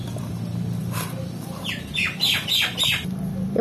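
A bird calls four times in quick succession about two seconds in, each call short and falling in pitch, over a steady low hum.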